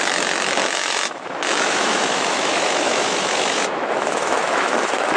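Door-mounted M134 minigun firing from a helicopter in two long continuous bursts: the first stops just over a second in, and the second starts after a short break and runs to about four seconds in. Helicopter noise is heard under and after the bursts.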